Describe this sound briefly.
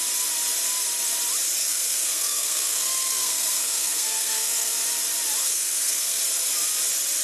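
Hand-held grinder with a small abrasive disc grinding cast iron stitching pins down on a Willys L-head engine block's machined deck: a steady, loud grinding hiss.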